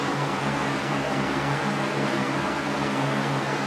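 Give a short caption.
Electric fan running steadily: an even rush of moving air over a constant low motor hum, unchanging throughout.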